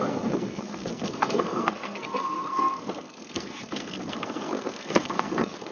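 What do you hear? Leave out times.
Mountain bike riding fast down a dirt forest trail: tyres rolling on loose dirt.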